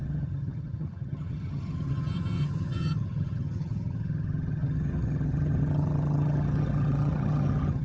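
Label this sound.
motorcycle engine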